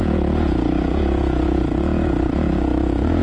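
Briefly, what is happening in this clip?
Dirt bike engine running on a rough trail.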